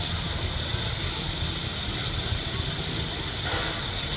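Steam locomotive standing with steam hissing steadily and a low rumble underneath.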